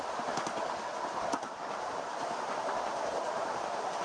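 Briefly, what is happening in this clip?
Ride-on miniature train on 7.5-inch gauge track rolling steadily along, heard from aboard a riding car: a continuous rumble of small steel wheels on the rails with a constant patter of clicks and clatter.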